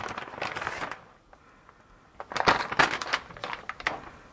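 Plastic bag of shredded cheddar cheese crinkling and crackling as it is handled, in two spells: a short one at the start, then, after a pause of about a second, a louder one with sharp clicks.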